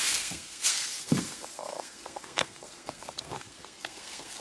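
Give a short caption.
Strips of plastic grocery bags rustling and crinkling as they are handled and braided by hand, with a few sharp clicks along the way.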